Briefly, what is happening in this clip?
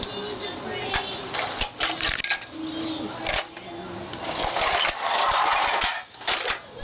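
A crawling baby vocalizing on and off.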